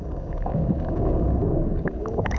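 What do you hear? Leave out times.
Water sloshing and gurgling around a landing net at the surface, heard muffled through an underwater camera, over a steady low rumble, with a few sharp splashes.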